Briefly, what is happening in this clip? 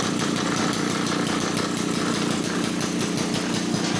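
A 1920s Jacobsen hit-and-miss engine being rope-started.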